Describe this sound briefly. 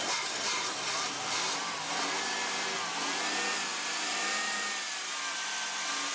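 A 1971 Ford Thunderbird's V8 engine, which has a misfiring cylinder, running with the revs rising and falling.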